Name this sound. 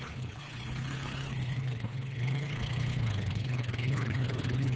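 ATV engine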